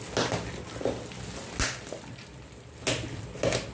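Black plastic courier bag crackling as it is handled and pulled open by hand, in about half a dozen short, sharp crinkles, the loudest about three seconds in.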